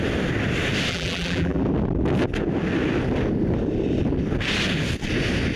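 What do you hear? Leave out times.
Freefall wind rushing over a camera microphone during a skydive. It is a loud, unbroken low rush, with higher hissing that swells and fades in stretches.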